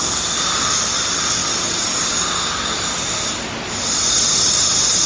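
Hiss from dental chairside equipment during a root canal treatment, in two long spells with a short break about three and a half seconds in.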